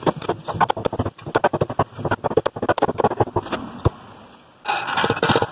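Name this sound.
nuts on threaded rod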